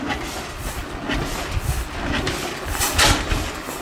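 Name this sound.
footsteps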